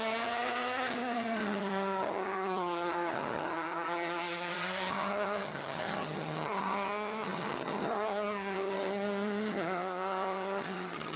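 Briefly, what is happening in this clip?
Loud racing car engines at high revs, their pitch climbing and dropping over and over as drivers change gear and lift for a bend, with tyre squeal. Several cars pass in turn.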